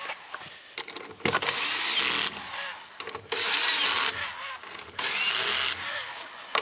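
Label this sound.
cordless screwdriver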